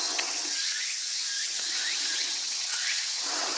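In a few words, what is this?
insects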